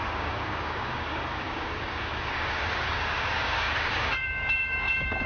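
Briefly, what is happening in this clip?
Steady multi-tone ringing with a regular repeating beat, typical of a railway crossing bell, as a freight train approaches in the distance, with a low rumble underneath.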